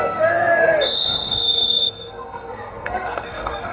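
Referee's whistle blown once, a single steady high-pitched blast of about a second that starts and cuts off sharply, with players shouting on the pitch before and after it.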